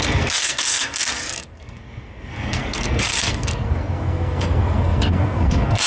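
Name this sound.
impact wrench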